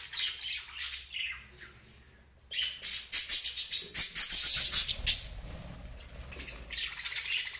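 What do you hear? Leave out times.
A flock of budgerigars chattering and chirping continuously, with the flutter of wings as birds fly about.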